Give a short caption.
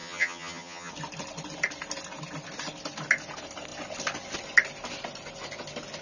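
Homemade PVC-pipe water wheel turning under a pumped stream of water: steady splashing of water falling onto the wheel and into the tub.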